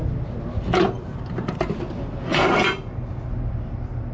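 Glass bottles knocking and clattering against a tabletop as they are handled: a short knock about a second in, then a longer clatter about two and a half seconds in, over a low steady hum.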